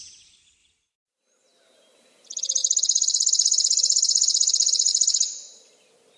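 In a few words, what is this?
chipping sparrow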